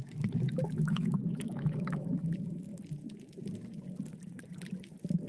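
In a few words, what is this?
underwater water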